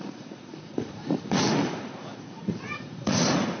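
Aerial fireworks shells bursting overhead: two main booms, one about one and a half seconds in and a sharper one a little after three seconds, each with a short echoing tail, and a few faint pops between them.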